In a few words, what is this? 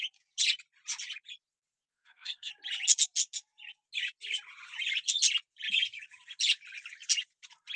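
budgie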